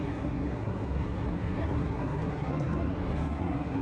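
Steady road-traffic noise, an even rumble without a break.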